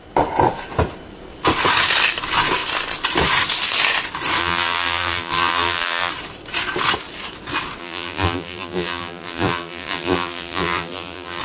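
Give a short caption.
Hands crumbling crisp toasted bread into crumbs in a baking pan.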